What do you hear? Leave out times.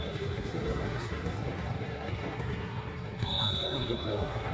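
Basketball game sounds on a hardwood gym floor: the ball bouncing as players dribble and pass, sneakers squeaking in short high bursts several times, and indistinct voices from players and spectators, all echoing in a large hall.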